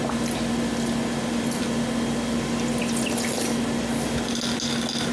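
Sipping iced tea from a glass full of ice cubes: quiet sips and swallows, with a few small clicks from the ice about two and a half to four and a half seconds in. A steady low hum runs underneath.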